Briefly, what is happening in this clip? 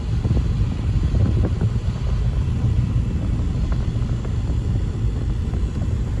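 A Union Pacific freight train rolls steadily across a grade crossing, heard as a low continuous rumble from inside a stopped car.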